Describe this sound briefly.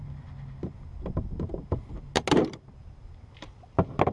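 Cordless drill run in several short bursts, drilling out the rivets that hold the old bilge pump's mounting bracket, with scattered sharp clicks and knocks from the work.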